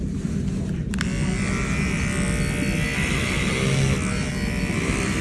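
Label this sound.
hair clipper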